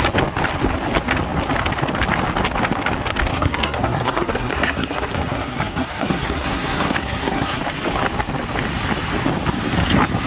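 Wind rushing and buffeting over a phone's microphone held at a moving car's open window, with the road and traffic noise of cars and motorbikes running beneath it. It cuts out abruptly near the end.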